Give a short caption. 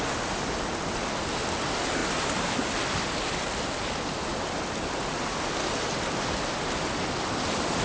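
Whitewater rushing steadily over a river block ramp, a loud, even wash of water noise.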